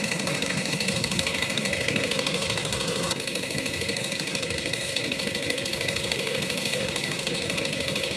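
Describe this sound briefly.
An engine idling steadily.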